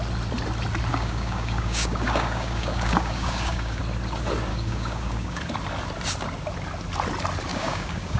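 A small motor hums steadily, fading briefly about five seconds in and returning about three seconds later. Over it come water noise and a few sharp splashes as snakehead fish strike at the pond surface.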